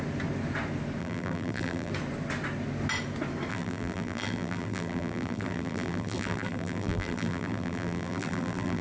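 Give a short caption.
Dishwasher racks and the dishes in them being handled: scattered sharp clinks and knocks of crockery and plastic against the wire racks as the racks are moved. A steady low hum runs underneath.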